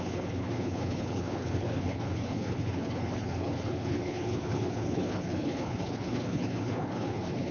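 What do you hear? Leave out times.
Alsthom diesel locomotive No. 4218's engine working hard under heavy throttle, heard from beside the cab as a loud, steady drone.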